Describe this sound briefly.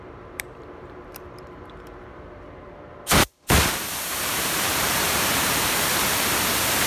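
SATA 4000B HVLP spray gun hissing as its trigger is pulled, atomizing denatured alcohol with compressed air. After a few faint clicks.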